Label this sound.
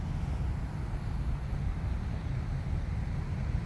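ambience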